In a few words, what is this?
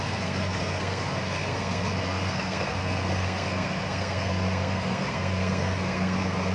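combine harvester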